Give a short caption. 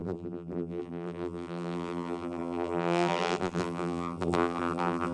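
Rally car engine revving hard under acceleration.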